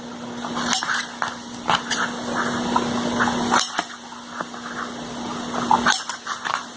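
Scissors snipping into the edges of a sheet of orange paper: three sharp snips about two to three seconds apart, with softer ticks of the blades between them, over a faint steady low hum.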